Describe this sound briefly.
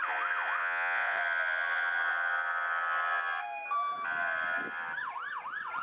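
Several emergency vehicle sirens sounding at once, overlapping: fast up-and-down yelp sweeps alternating with slow rising-and-falling wails.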